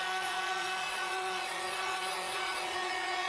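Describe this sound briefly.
Handheld wood router running at a steady high whine, its straight bit cutting along the edge of a long board guided by a clamped aluminium straight edge, trimming the warped edge straight for a glue joint.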